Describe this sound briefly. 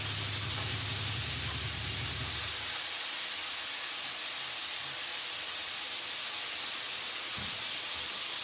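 Fish frying in hot oil in a wok: a loud, steady sizzle that starts suddenly as the fish goes into the oil.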